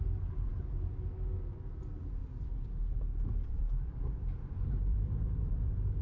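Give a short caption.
Steady low rumble of road and drive noise inside the cabin of a Toyota Crown Athlete hybrid driving on wet streets.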